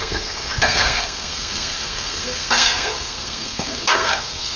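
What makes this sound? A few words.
griddle cooking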